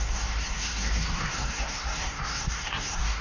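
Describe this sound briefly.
Whiteboard eraser wiping across the board in repeated faint rubbing strokes, with a low hum under it.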